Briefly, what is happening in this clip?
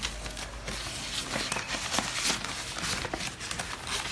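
Sheets of paper and paper envelopes rustling and being handled, with scattered light taps and clicks.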